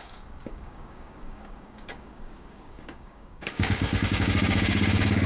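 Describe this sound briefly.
A few knocks and clicks as a dirt bike is handled.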